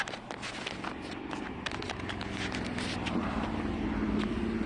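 A road vehicle's engine growing steadily louder as it approaches along the busy street. Scattered clicks and knocks come in the first two seconds.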